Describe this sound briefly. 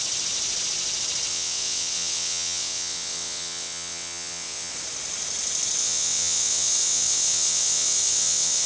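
Outdoor insect chorus.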